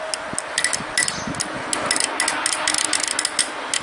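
Thin metal rod stirring a thick hydrogen peroxide paste in a glass jar, clicking and scraping rapidly and irregularly against the glass. The clicks get busier about a second in.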